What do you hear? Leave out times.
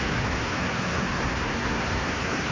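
Shiraito Falls, a wide curtain of many thin waterfalls, giving a steady rush of falling water.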